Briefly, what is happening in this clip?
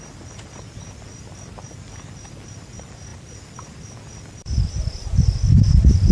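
Insects chirping in an even, pulsing trill over a quiet background.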